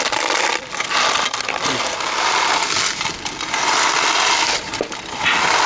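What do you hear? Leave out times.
Potato chips being crushed by hand against a metal plate: dense, crackling crunches.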